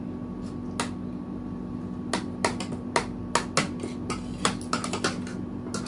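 Metal forks and spoons clinking and scraping against ceramic plates and a bowl during a meal: a scatter of sharp clicks, coming in quick succession from about two to five seconds in, over a steady hum.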